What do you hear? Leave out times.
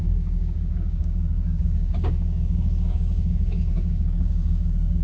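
A vehicle engine running, heard from inside a Jeep's cabin as a steady low drone.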